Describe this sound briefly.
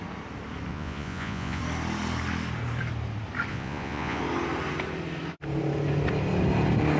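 Motorbike traffic passing on the road.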